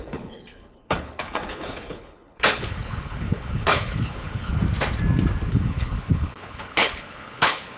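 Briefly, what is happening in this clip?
A plastic Lasko box fan being smashed with a metal pole: plastic cracking and breaking in clusters of blows.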